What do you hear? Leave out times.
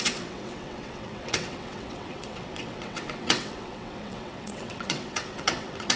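Screwdriver working a terminal-block screw down onto a stranded copper wire.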